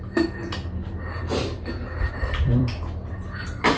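People eating at a low table: breathing and sniffing noises while eating, with several short sharp clicks of spoons and chopsticks against bowls, the loudest near the end.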